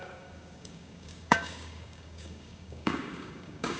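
Tennis ball struck sharply by a racket about one and a half seconds in, ringing briefly in a large hall, then a softer thump and a second sharp racket hit just before the end as the ball is returned.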